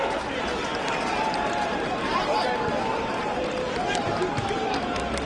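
Voices shouting and calling across an open football ground, drawn out and overlapping, over a steady bed of crowd and outdoor noise.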